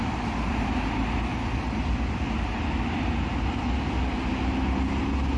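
Steady outdoor background noise with a low rumble, no distinct events.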